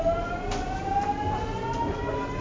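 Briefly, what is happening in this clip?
Toshiba GTO-VVVF inverter and traction motors of a Hankyu 8040-type train, heard inside the car near the bogie.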